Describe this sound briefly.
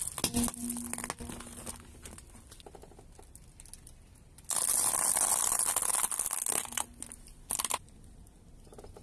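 Car tyre rolling over and crushing small objects, a plate of candy-coated sweets and a yellow plastic toy, in about five separate bursts of crunching and crackling.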